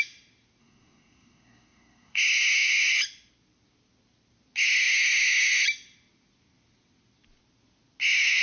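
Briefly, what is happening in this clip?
Owl calling.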